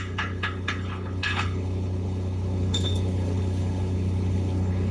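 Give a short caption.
Lincoln 305D diesel engine-driven welder running steadily.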